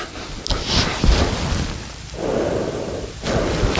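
A man rolling from his side onto his stomach on an all-foam mattress: his clothes rustle against the mattress cover, with a soft low bump about a second in.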